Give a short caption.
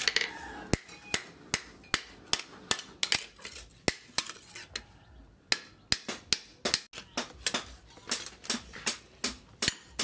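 Hand hammer forging a red-hot steel cleaver blade, cut from a tractor disc plough, on a steel post anvil.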